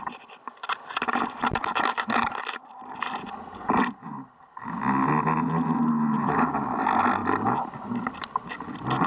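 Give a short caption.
Heard underwater.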